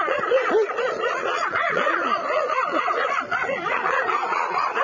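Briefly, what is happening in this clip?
Several dogs barking and yelping at once, without a break, their calls overlapping.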